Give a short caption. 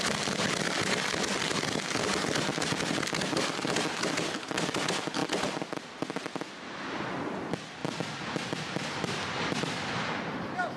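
Aerial fireworks going off.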